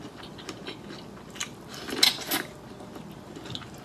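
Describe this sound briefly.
A person biting into corn on the cob and chewing, close to the microphone.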